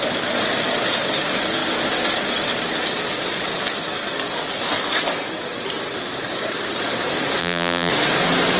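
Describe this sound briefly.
Ambulance van's engine running as it moves off, heard under a steady, even hiss of outdoor noise, with a few faint clicks.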